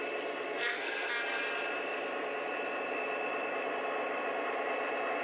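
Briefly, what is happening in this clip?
Lionel O-gauge Union Pacific DD35A model diesel locomotive running along the track, its onboard sound system playing a steady diesel engine sound over the running noise of the model.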